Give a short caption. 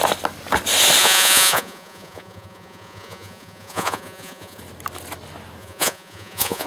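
Plastic shrink-wrap on a boxed firework cake crinkling and rustling as the box is handled and turned over, in two main spells.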